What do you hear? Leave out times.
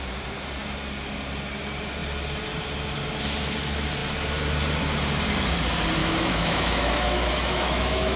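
A West Midlands Railway Class 172 Turbostar diesel multiple unit approaches and runs past along the platform.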